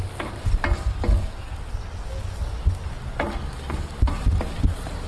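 Minced meat and chopped onion sizzling in a wide steel pan over a wood fire, stirred with a wooden spatula: several scrapes of wood on metal at irregular intervals, over a steady low rumble.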